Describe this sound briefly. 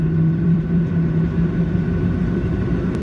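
Jet airliner's engines and rumble heard from inside the cabin on the ground.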